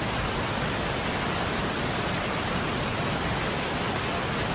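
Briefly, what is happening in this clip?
Steady, even rush of running water that starts abruptly.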